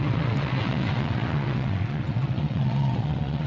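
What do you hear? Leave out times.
Vehicle noise from outside.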